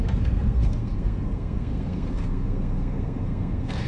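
Steady low rumble of a Mercedes-Benz car on the move, engine and road noise heard from inside the cabin.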